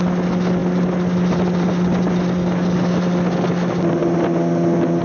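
Outboard motor running at speed, driving an aluminium boat upriver, with the rush of water and wind over the microphone. The engine note shifts a little lower about four seconds in.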